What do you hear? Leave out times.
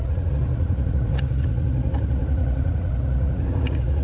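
Suzuki V-Strom 650's V-twin engine running under way on a dirt track, heard from the bike itself, with a steady low drone and occasional clicks.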